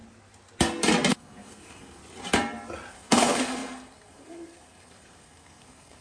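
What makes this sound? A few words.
spatula and pot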